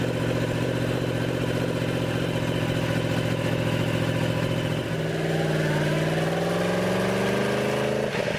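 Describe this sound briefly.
2015 Yamaha R1's crossplane inline-four engine and exhaust under way, picked up by a small microphone mounted on the bike.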